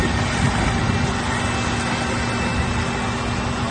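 Diesel engines of an asphalt paver and the dump truck feeding it, running steadily: a constant low drone with a steady humming tone.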